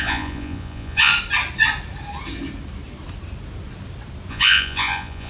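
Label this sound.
dog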